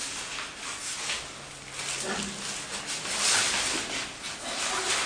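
Nylon fabric rustling as Velcro straps are pressed and wrapped around a playard frame, with a louder rasp of hook-and-loop about halfway through and a sharp snap near the end.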